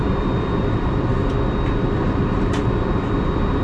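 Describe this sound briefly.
Steady roar of airflow and engines heard inside the cabin of an Airbus A330-300 in flight.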